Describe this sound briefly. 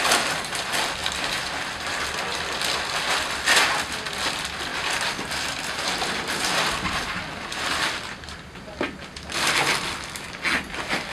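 Disposable plastic leg and shoe covers rustling and crinkling as they are pulled off and rolled up.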